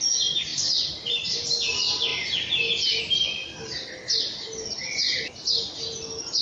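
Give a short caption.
Many small birds chirping at once in a morning chorus: a dense, unbroken run of short, quick, high notes overlapping one another.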